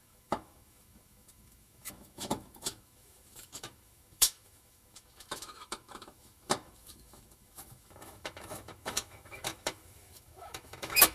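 Phillips screwdriver backing out the screws that hold an electric oven's bake element bracket to the steel back wall of the oven cavity: scattered light metallic clicks and taps at irregular intervals, with one louder knock near the end.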